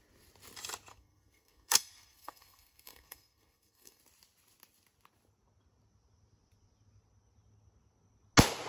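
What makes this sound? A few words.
rifle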